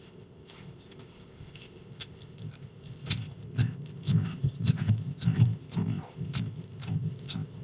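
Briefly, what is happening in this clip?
Small pestle clicking against a miniature stone mortar as white batter is pounded and ground. A few scattered taps come first.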